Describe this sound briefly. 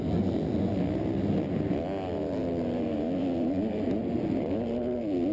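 Motocross race bike's engine revving hard through the gears at racing speed, its pitch climbing and dropping again and again, with other bikes of the pack running close by.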